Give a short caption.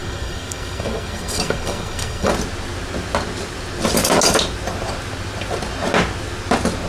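Scattered light clicks and clatter of an opened smartphone and its charging cable being handled on a rubber work mat.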